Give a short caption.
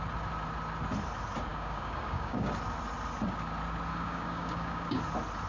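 Flatbed recovery truck's engine idling steadily, with a few short knocks and clunks.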